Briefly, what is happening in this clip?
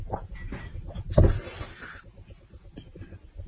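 Close-miked drinking and eating mouth sounds.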